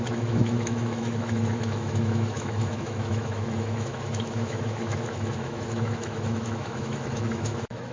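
Sinigang soup boiling in a steel pot, a steady bubbling with small pops, over a steady low hum. The sound dips briefly near the end.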